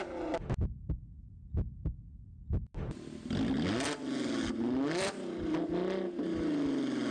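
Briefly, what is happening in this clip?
Audi S5's supercharged 3.0 V6 through an aftermarket Armytrix valvetronic cat-back exhaust, revved hard again and again.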